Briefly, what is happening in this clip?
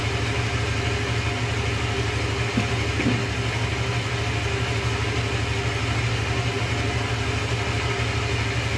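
Honda Click 125 scooter's single-cylinder four-stroke engine idling steadily.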